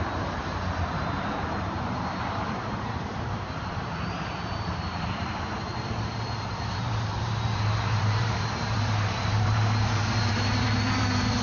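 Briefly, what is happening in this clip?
SK450 quadcopter with four NTM 28-26 1000 kV brushless motors and propellers buzzing steadily in flight, with a wavering high motor whine over a low hum.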